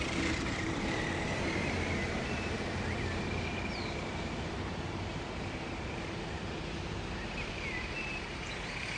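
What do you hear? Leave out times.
Brushed electric motor and drivetrain of a Helion Dominus 1/10 short-course RC truck whining. The pitch rises and falls again and again as the truck speeds up and slows down.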